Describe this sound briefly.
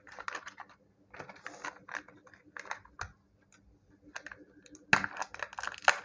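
Hard plastic toy capsule and its thin inner cup being prised apart and handled: irregular plastic clicks, crackles and creaks.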